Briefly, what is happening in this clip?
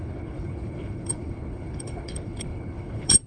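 Loose steel bolts and hand tools clinking and tapping against one another as they are handled, in scattered small ticks over a steady workshop hum.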